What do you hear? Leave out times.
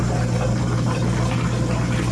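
Water trickling and bubbling steadily through a continuous-flow hydroponic bucket system, with a steady low hum beneath.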